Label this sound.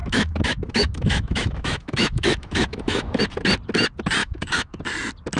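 cordless drill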